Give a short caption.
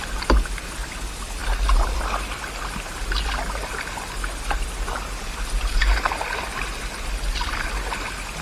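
Kayak paddle strokes.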